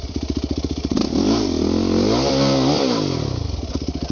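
Quad ATV engine revved up and back down once, then settling to an even idle near the end.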